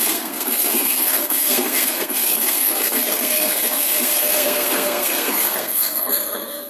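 A 3ES5K electric locomotive passing close by: loud rumble and rapid clatter of its wheels on the rails, with a faint steady tone underneath. It dies away near the end as the locomotive moves off.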